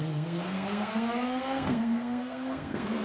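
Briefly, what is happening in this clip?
Rally cars on a tarmac stage passing one after another, engines revving hard and falling back through gear changes, with tyres squealing as they slide through corners.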